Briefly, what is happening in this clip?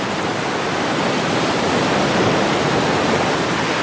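Ocean surf.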